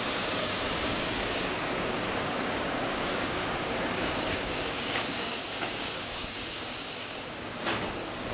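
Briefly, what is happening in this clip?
Automatic PET cylinder lid gluing machine running: a steady mechanical noise with scattered sharp clicks and knocks.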